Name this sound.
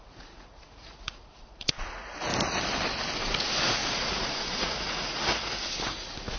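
firework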